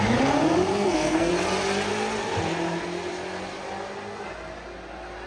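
Two BMW M8 Competition coupes' twin-turbo V8s at full throttle off a drag strip start line, engine pitch climbing with an upshift about half a second in, then fading steadily as the cars pull away down the strip.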